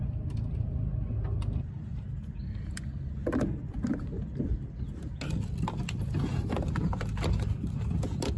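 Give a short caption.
Scattered clicks and knocks.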